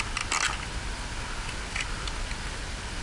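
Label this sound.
clicks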